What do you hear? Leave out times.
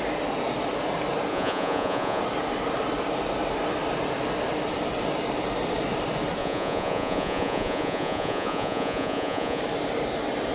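Steady engine and tyre noise of a four-wheel-drive vehicle driving slowly over gravel and rubble, heard from inside the cabin.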